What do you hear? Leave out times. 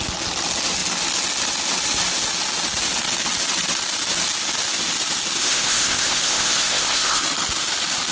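Welding arc crackling steadily.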